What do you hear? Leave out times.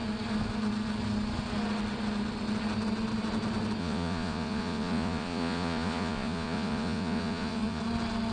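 DJI F450 Flamewheel quadcopter's four electric motors and propellers buzzing steadily in flight, heard from the onboard camera on the frame, the pitch wavering up and down.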